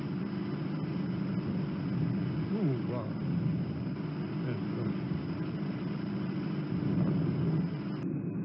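Steady low mechanical drone, like engine or cabin noise on the soundtrack of aerial strike footage, with a man exclaiming "wow" about two and a half seconds in.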